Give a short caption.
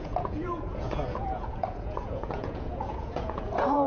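Pickleball paddles striking a plastic pickleball during rallies: sharp pocks at irregular intervals, some in quick succession, with people talking at times.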